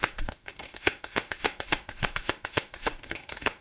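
A deck of tarot cards being shuffled by hand: a quick, uneven run of crisp card slaps and flicks. A louder knock comes right at the start.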